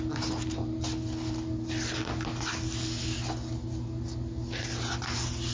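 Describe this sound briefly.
Pages of a hardcover picture book being turned by hand: several short papery swishes and rustles, over a faint steady hum.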